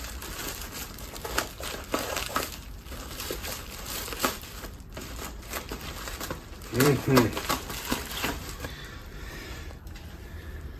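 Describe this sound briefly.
A foil-lined insulated bubble bag crinkling and rustling in irregular bursts as it is snipped with scissors and pulled open by hand.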